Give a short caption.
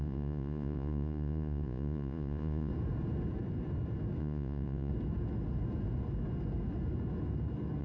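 Airbus A220-100's Pratt & Whitney PW1500G geared turbofans at takeoff thrust during the takeoff roll, a loud, steady low roar heard inside the passenger cabin.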